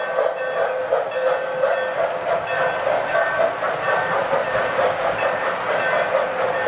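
Lionel O gauge toy train, steam engine 8062 pulling its cars, running past at speed: a steady, continuous running noise of motor and metal wheels clattering along the track.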